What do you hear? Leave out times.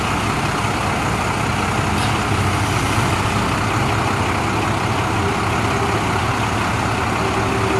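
Cummins 5.9-litre diesel engine of a Ford F800 bucket truck running at a steady speed while the aerial boom is worked.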